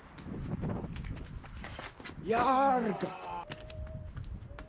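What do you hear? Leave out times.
Footfalls and scuffs of a parkour runner on brick paving and walls.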